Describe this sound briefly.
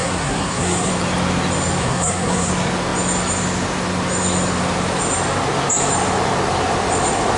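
Outdoor ambience.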